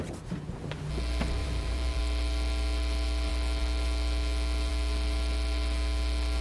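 Electrical mains hum in the audio feed: a steady buzz with many evenly spaced overtones that cuts in suddenly about a second in and stops abruptly at the end. A faint knock and rustling come before it.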